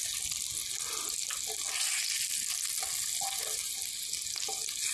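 Breaded fish frying in hot oil in a pan: a steady sizzling hiss with small pops and crackles, and a few sharper ticks.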